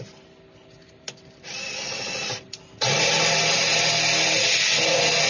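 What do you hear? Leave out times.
DeWalt cordless drill boring through a painted wooden door.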